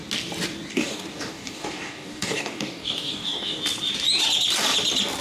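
Packing tape being picked at and peeled off a cardboard box, with scratching and small knocks on the cardboard and a high rasp of tape coming away in the second half. A loud knock about four and a half seconds in.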